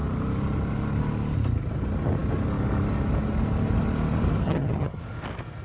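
Honda four-wheeler's single-cylinder engine pulling under throttle. About four and a half seconds in it drops suddenly to a quieter, lower running as the throttle eases off.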